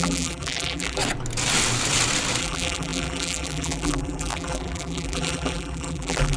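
Thin clear plastic delivery bag crinkling and rustling as hands unpack food from it right at the microphone, with one sharper crackle near the end.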